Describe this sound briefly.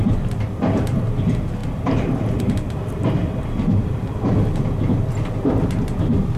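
Limited express train running, heard from inside a passenger compartment.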